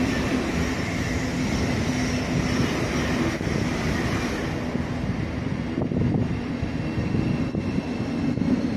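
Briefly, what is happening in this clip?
Thameslink Class 700 electric multiple unit pulling away from the platform. Its traction motors whine.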